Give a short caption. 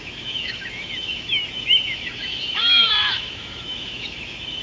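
Wild birds calling: many short high chirps over a steady high-pitched chorus.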